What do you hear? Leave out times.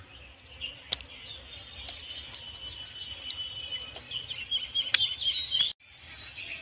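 Birds chirping.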